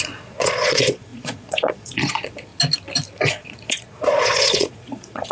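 Close-up wet eating sounds from a bowl of La Paz batchoy noodle soup: chewing with many small mouth clicks, and two longer slurps, about half a second in and again near the end.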